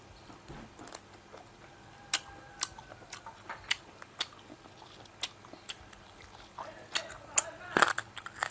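Close-miked eating of grilled frog: quiet wet chewing and biting, with scattered sharp crunches and mouth clicks as meat is pulled off the small bones. The clicks come more thickly about six and a half seconds in.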